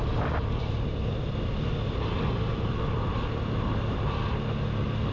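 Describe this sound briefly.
Motorcycle engine running at a steady, even cruise, heard from the rider's seat, with a constant rush of riding noise.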